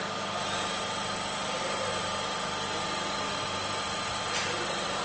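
Three-phase induction motor on a VFD running steadily at about 560 rpm: a constant hum with thin, steady high-pitched whine tones above it. A short click about four and a half seconds in.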